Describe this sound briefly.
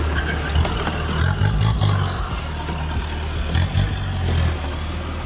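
Lifted Mitsubishi Pajero on large mud tyres working through dirt ruts.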